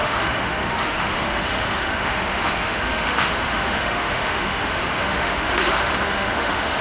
berlin, grünau: dahme river - the city, the country & me: river bank
dahme river bank, lapping waves
the city, the country & me: october 3, 2015
Berlin, Germany, 3 October 2015